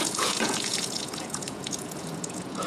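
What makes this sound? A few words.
water pouring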